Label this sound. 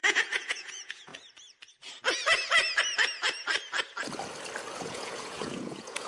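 laughter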